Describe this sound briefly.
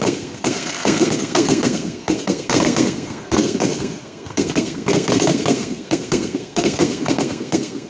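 Aerial fireworks show.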